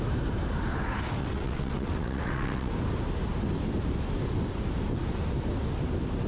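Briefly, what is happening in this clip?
Car driving on a wet road: steady low rumble of tyres and road noise.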